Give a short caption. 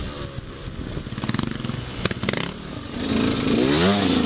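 Enduro dirt bike engines revving, their pitch climbing and dropping again and again as the bikes accelerate, shift and ease off.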